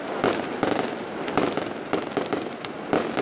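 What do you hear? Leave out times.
Fireworks display: a continuous barrage of sharp bangs and crackling as rockets and fountains go off.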